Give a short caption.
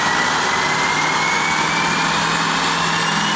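Compound-turbocharged LML Duramax 6.6 L V8 diesel running under load on a chassis dyno, getting steadily louder.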